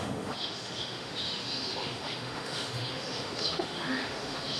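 Outdoor ambience: scattered faint bird chirps over a steady high-pitched hum.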